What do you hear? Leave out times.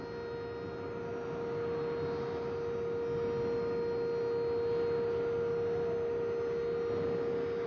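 Steel-scrap melting furnace running: a loud, steady hum held on one high tone, over a continuous noisy rush from the melt shop.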